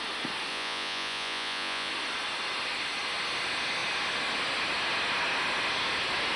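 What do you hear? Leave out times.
BR Standard Class 4 tank steam locomotive hissing steam.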